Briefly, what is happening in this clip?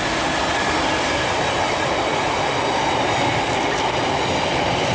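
Freightliner freight train of empty flat container wagons running past on the rails.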